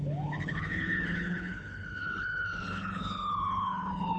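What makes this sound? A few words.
siren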